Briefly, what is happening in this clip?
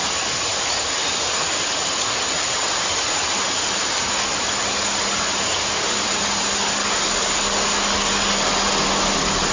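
Steady high insect drone over outdoor forest ambience.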